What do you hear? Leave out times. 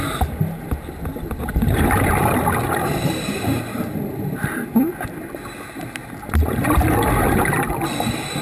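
Scuba diver breathing through a regulator underwater.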